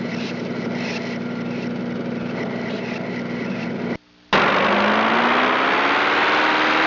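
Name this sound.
engine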